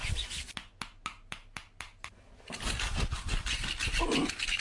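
Barber's hands working over a client in a rough massage: a quick run of slaps, about five or six a second, then rough rubbing. A short voice sound comes near the end.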